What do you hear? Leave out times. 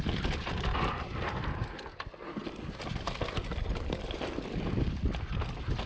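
Downhill mountain bike ridden fast down a dusty, rooty dirt trail: a steady rush of tyre and wind noise with constant rattling knocks from the bike over the bumps.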